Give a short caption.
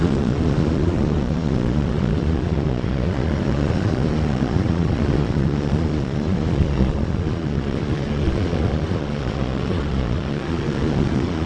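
Sea surf breaking and washing over volcanic rocks just below, a steady rushing roar that swells and eases slowly, with wind buffeting the microphone.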